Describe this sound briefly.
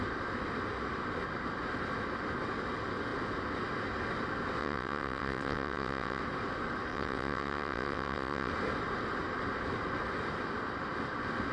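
Steady engine and road noise of a moving vehicle, holding an even level and pitch with no changes.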